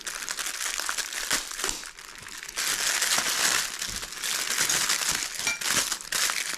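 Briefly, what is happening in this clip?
Plastic packaging crinkling and rustling as it is handled.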